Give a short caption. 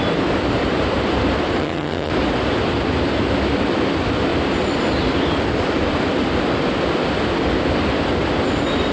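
Steady rush of a mountain river's flowing water, an even noise that holds unchanged throughout.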